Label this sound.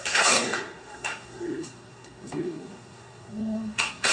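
weight machine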